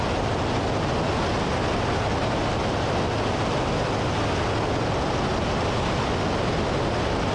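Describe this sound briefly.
Biplane's piston engine and propeller droning steadily in flight, with a steady low hum under heavy wind rush on the microphone.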